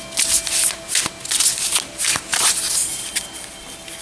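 A tarot deck being shuffled by hand: a quick run of papery snaps and flicks for about three seconds, then it goes quieter near the end.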